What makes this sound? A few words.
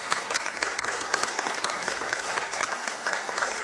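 applause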